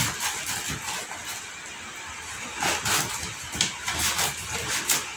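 Rustling and scraping of plastic wrap, foam packing and a cardboard TV box being handled, with scattered short crinkles and knocks.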